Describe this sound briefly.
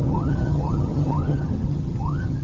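Police patrol car driving at speed: steady road and engine rumble heard from inside the cruiser.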